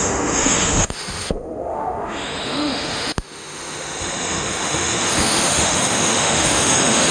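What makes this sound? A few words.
rapids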